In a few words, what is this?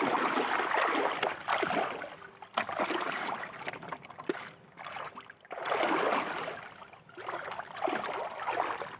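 water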